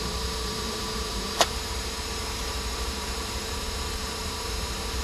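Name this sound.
hum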